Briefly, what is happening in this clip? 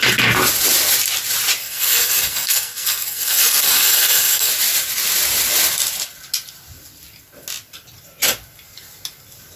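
Handling noise from a small white plastic electric-blanket controller housing being picked up and fitted over its circuit board.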